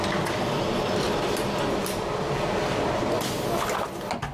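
High-frequency plastic welding machine for medical urine bags running with a steady mechanical noise. From about three seconds in come several sharp knocks, and near the end the running noise drops away.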